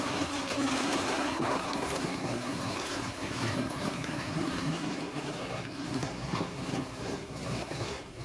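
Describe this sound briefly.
Hornby OO gauge LMS Fowler 2-6-4T model tank locomotive running on its track, its small electric motor and wheels making a steady whirr.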